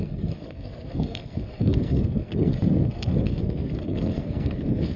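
Footsteps of someone moving quickly along a dirt and grass path, heard as dull, uneven thuds through a body-worn action camera, with gear and clothing rubbing on the microphone.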